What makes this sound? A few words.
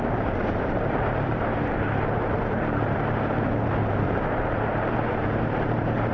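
motorboat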